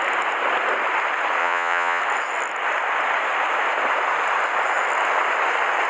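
Sea surf washing steadily against a rocky shore: a constant rushing hiss with no breaks.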